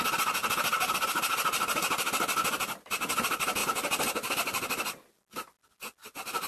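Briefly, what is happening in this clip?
Small fine-toothed hand saw cutting thin wood on a model ship's hull frame with quick back-and-forth rasping strokes. The strokes come in several runs with short pauses between them.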